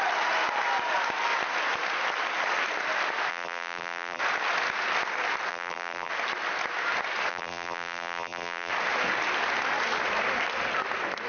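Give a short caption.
Theatre audience applauding steadily and at length.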